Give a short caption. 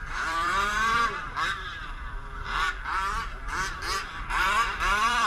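Small two-stroke engines of 1/5-scale gas RC cars revving up and falling off on the throttle, several rising-and-falling whines overlapping as the cars run around the track.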